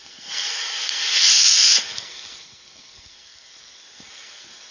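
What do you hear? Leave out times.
Spiral-cut potato slices on wooden skewers sizzling as they deep-fry in hot oil: a steady hiss with scattered crackles.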